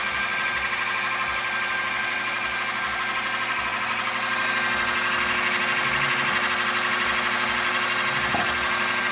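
A small electric motor running steadily: an even whirring hum with a few constant whining tones, growing slightly louder about four and a half seconds in.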